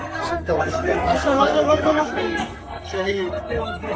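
Several people talking and calling out over one another, the words not made out.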